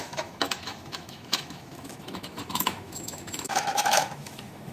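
Metal cable plugs clicking and rattling against one another and into their sockets as the laser pad cables are connected to a cavitation machine. There are scattered single clicks, and a short busier rattle about four seconds in.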